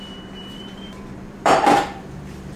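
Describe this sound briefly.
Kitchenware clattering.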